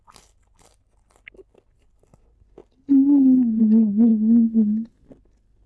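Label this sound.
eating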